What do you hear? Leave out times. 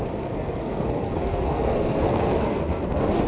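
Wind rushing over the microphone on a moving Aprilia Sportcity Cube 250 scooter, mixed with its engine and road noise.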